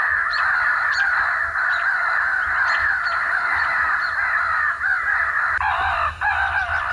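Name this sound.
crows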